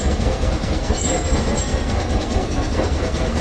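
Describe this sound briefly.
Hankai Tramway Mo 161-class tram running, heard from the front of the car: the low rumble of its nose-suspended traction motors and gearing, with wheels clicking over the rails.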